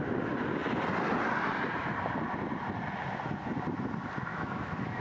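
Komatsu PC210LC hydraulic excavator running as it swings and lifts its boom, its engine working harder for a couple of seconds about half a second in.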